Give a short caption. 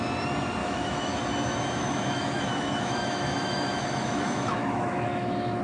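ClearVue cyclone dust collector running, its air rushing hard into a 4-inch flex hose at the table saw's dust port, about 5,600 feet per minute, over a steady hum.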